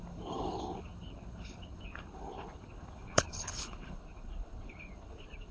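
A cat gives a short call about half a second in, small birds chirp faintly, and there is a single sharp click a little past the middle.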